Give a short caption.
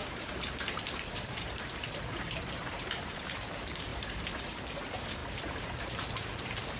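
Steady rain falling on a garden pond, its rocks and plants, with many single drops ticking. Water splashes steadily into the pond.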